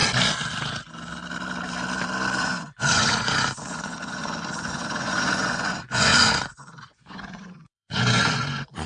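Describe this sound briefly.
Wolves calling.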